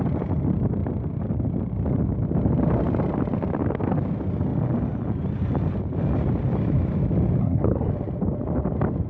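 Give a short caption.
A vehicle's engine running steadily while driving along a rough dirt track, with heavy wind buffeting the microphone.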